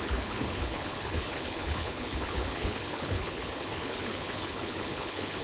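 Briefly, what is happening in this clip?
Waterfall pouring down a rock face: a steady, unbroken rush of falling water.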